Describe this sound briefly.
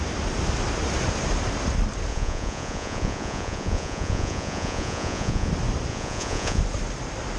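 Whitewater rapids rushing steadily around a raft running through them.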